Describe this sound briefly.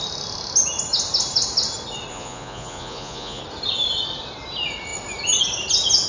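Forest ambience of songbirds singing.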